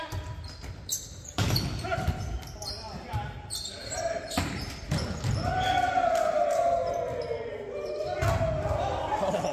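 Volleyball rally in a gym hall: several sharp, echoing smacks of the ball being hit, a second or more apart. In the second half a long drawn-out tone slowly falls in pitch.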